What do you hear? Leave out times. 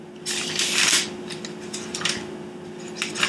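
Thin Bible pages being turned and leafed through: several short papery rustles.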